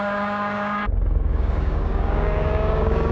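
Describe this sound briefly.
Rally cars at full throttle on a special stage, one after another, each engine climbing in pitch and dropping back at upshifts as it accelerates past.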